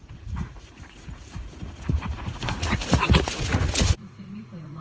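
Hoofbeats of a ridden horse coming through dry grass, growing louder as it approaches, then cut off abruptly about four seconds in. A low steady hum follows.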